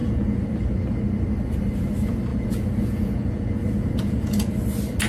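Steady low room hum with a few faint scattered clicks, then a quick run of computer keyboard keystrokes near the end.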